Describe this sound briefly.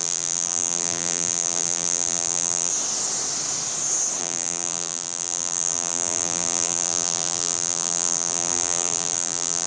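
Oxy-fuel torch flame hissing steadily as it heats a V-shaped spot on an angle bar.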